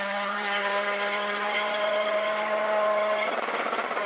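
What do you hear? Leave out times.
Rally cars at full speed on a special stage. A Subaru Impreza's turbocharged flat-four revs hard through a corner with sharp cracks from the exhaust. After a cut, another rally car accelerates up through the gears, its engine note climbing and dropping at each shift.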